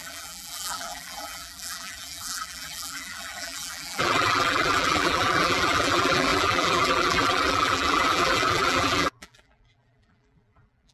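KitchenAid food processor running, chopping green beans: a loud steady whir for about five seconds that cuts off abruptly, after a quieter stretch of steady noise.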